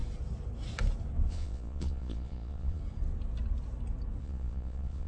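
Low, steady road rumble inside a moving vehicle's cabin, with a single sharp click about half a second in.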